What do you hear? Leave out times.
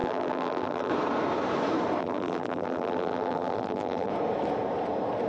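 Jet airliner's engines running with a steady rushing noise that slowly fades away.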